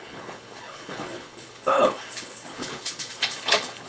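A dog whimpering, with a few sharp clicks in the last second.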